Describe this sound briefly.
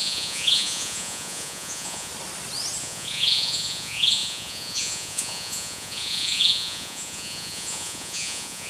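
A bird calling again and again.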